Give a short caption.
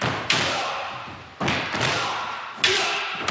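Wooden naginata and wooden sword (bokuto) striking each other in a series of sharp clacks, about a dozen, each ringing out in the hall. Shouted kiai come in between the strikes.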